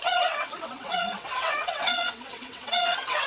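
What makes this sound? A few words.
chicken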